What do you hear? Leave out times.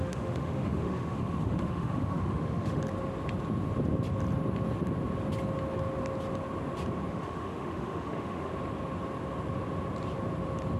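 Steady low rumble of city traffic, with a constant mechanical hum held at one pitch throughout.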